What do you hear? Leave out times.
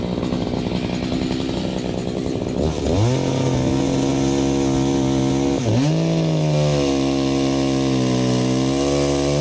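Chainsaw cutting into the base of a silver birch trunk, the engine revving high with its pitch dipping and recovering again and again as the chain bites.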